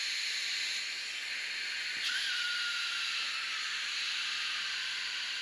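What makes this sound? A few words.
air tent deflating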